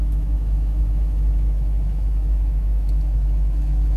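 Steady low rumble of road and engine noise inside a moving car's cabin, with a faint steady hum above it.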